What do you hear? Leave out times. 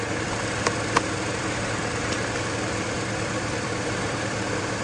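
Steady low motor hum.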